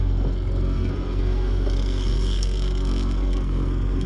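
Fishing boat's engine running steadily with a low hum. From about two to three and a half seconds in, a higher whirring hiss rises over it.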